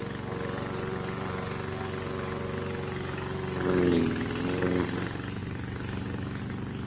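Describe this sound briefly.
Engine of a Vigorun VTC550-90 remote control mower running steadily while it cuts long grass.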